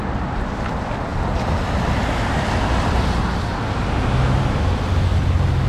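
Outdoor street ambience: wind buffeting the microphone over a low traffic rumble, with a vehicle's engine hum growing louder about four seconds in.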